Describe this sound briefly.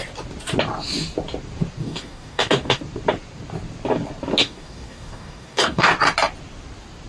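Plastic HEXBUG Nano track pieces and connectors being handled and snapped together on a table.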